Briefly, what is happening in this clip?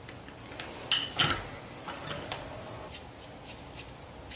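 Chef's knife slicing and julienning a Korean radish on a wooden cutting board.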